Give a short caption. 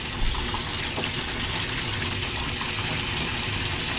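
Water gushing from a 3/4-inch hose bib spigot and splashing into a tub of water, filling a flood-and-drain aquaponics bed.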